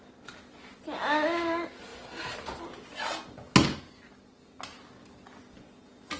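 A sharp clack about three and a half seconds in as the plastic Gooey Louie toy is tipped onto its side on a wooden table, followed by a couple of lighter plastic taps as it is handled.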